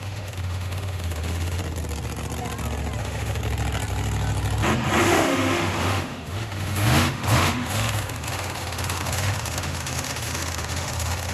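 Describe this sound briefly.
Monster truck engine running and revving up in repeated bursts between steadier stretches.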